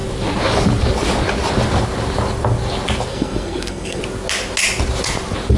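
Small scattered clicks and taps from a partly dismantled plastic DPDT rocker switch being handled in the fingers, its plastic housing and metal contacts knocking together. A few sharper clicks come in the second half.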